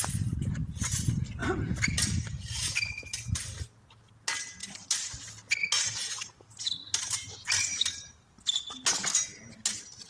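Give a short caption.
Heavy steel training sabres clashing blade on blade: quick flurries of sharp, ringing metallic clinks, separated by short pauses between exchanges.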